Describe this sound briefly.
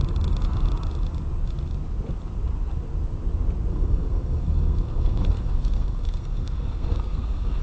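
Steady low rumble of engine and road noise inside a moving car's cabin.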